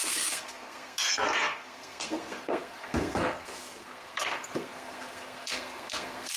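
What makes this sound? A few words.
cordless drill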